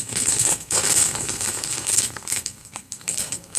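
Clear plastic bag of model-kit parts crinkling in irregular bursts as hands work it open.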